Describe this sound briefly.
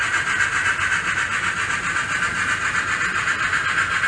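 N scale model trains running on the layout's track: a steady high-pitched whirr of small motors and wheels on rail.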